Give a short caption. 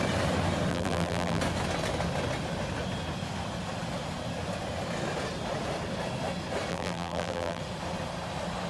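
Covered hopper cars of a freight train rolling past.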